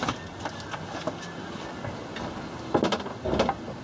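A few scattered knocks and clunks over a faint steady background: light clicks near the start, then a sharp knock about three seconds in, a short cluster of knocks just after it, and one more near the end.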